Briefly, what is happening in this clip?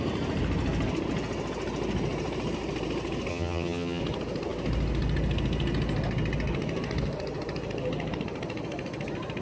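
Steady noise of a boat under way on the river.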